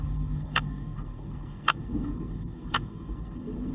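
Three sharp computer mouse clicks about a second apart, over a faint low hum.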